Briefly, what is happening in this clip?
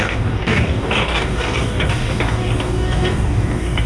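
Cat 314E excavator's diesel idling.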